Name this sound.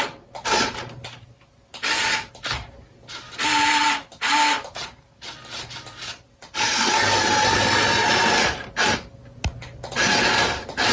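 toy motor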